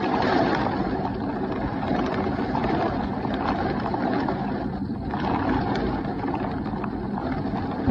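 Heavy thunderstorm rain pouring down with gusting wind, a steady rushing noise. Near the end comes a sudden loud, low thump.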